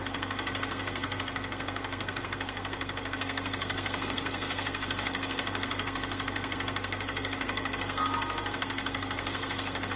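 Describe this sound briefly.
Film projector running: a steady mechanical clatter and hum that stays the same throughout.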